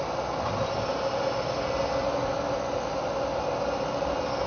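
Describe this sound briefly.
Menzi Muck walking excavator running a hydraulic flail mower head: a steady machine drone with a constant mid-pitched whine, unchanging throughout.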